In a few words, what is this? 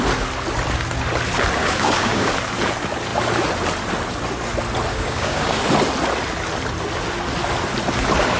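waves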